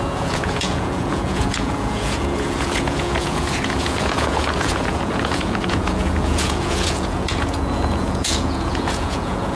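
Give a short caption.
Rustling of the chair's fabric seat and several sharp clicks as it is pulled down over the folding chair's pole frame.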